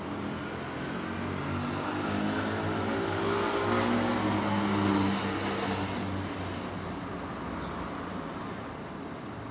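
A motor vehicle passes on the street: its engine hum and road noise grow louder, are loudest about three and a half to four and a half seconds in, then fade away.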